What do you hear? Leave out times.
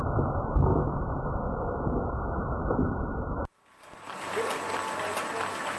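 Folder gluer running.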